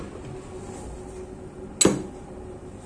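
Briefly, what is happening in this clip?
Ceramic plates and a drinking glass being set down on a cloth-covered table.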